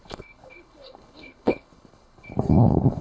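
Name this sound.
beeps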